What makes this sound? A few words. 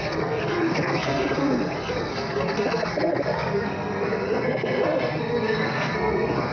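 pigeon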